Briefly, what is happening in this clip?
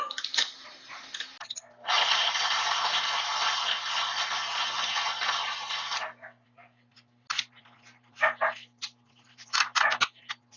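Homemade power hacksaw's washing-machine motor and worm gear reducer running in short test runs, switched on and off.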